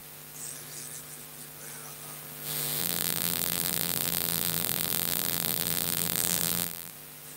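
Steady electrical mains hum with many overtones from the public-address system. About three seconds in it grows louder, with a hiss added, then drops back near seven seconds. Just before the end the sound cuts out entirely for a moment.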